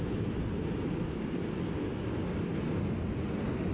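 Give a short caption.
Ocean surf breaking and washing over jetty rocks, with wind buffeting the microphone; a steady, dense noise that is heaviest in the low end.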